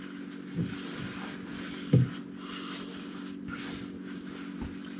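A few faint knocks and clicks of a wrench working the oil drain plug loose under a Kubota ZD326 zero-turn mower, one louder knock about two seconds in, over a steady low hum.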